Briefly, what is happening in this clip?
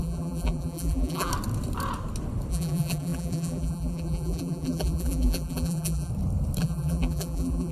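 Log fire crackling in a fireplace over a low wind that slowly swells and fades.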